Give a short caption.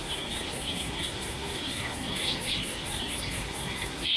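Steady, high, pulsing chirr of insects, with birds calling on and off.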